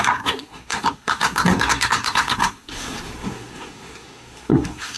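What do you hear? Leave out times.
Iron skeleton key grating, rattling and clicking in the keyhole of a rusty vintage door lock as it is worked back and forth; the rusted mechanism is stuck and won't turn.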